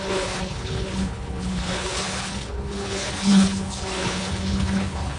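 OMPHOBBY M2 Explore small electric RC helicopter in flight: a steady buzzing whine from its motor and spinning rotors, its pitch shifting slightly. Rushing swells of rotor noise come and go, loudest about three and a half seconds in.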